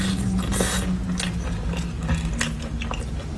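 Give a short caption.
Close-miked eating: crispy batter-fried food bitten and chewed, with many short crunches and wet mouth sounds.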